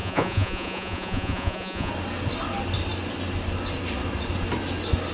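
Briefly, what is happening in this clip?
Soy-and-brown-sugar sauce simmering around fried fish steaks in a frying pan: faint, quick, irregular pops and ticks over a steady low hum.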